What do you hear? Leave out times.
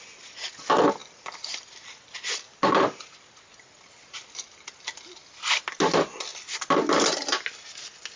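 A nylon tool pouch is handled and its pocket flaps pulled open with short ripping sounds. Small stainless steel multi-tools are taken out of the pockets and set down on a hard table with several sharp metallic knocks.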